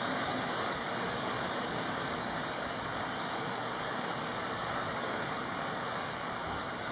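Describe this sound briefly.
Small hail and graupel falling steadily, a dense even hiss of ice pellets striking roofs and the ground.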